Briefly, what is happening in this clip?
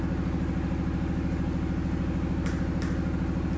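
Steady low machine hum running throughout, with a few faint clicks of a knife cutting through a set maize-flour slab against a steel plate.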